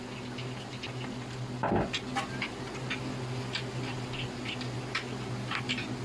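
Small plastic clicks and taps from handling the parts of a Ubiquiti LiteBeam 5AC Gen2 dish antenna during assembly, with one louder knock about one and a half seconds in. A steady low hum runs underneath.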